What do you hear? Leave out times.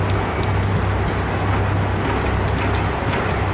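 JR Shikoku 2700-series diesel railcar idling at a standstill: a steady low engine hum.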